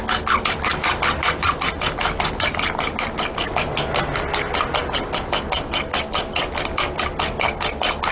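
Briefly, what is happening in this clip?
Egg whites being beaten by hand with a metal fork in a ceramic bowl.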